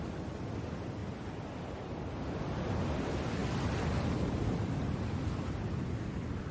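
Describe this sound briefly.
Sea waves.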